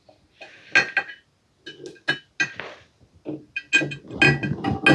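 A scattered run of small metallic clinks and taps, densest near the end, as the CRT discharge probe and its ground clip lead are handled and set down on the bench.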